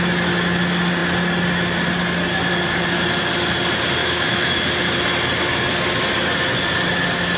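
Royal Master TG-12x4 centerless grinder running: a loud, steady machine hum and hiss with several steady tones underneath, no separate clicks or knocks.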